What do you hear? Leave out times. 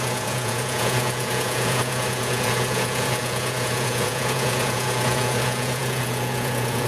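Stripe Hog line-removal truck running.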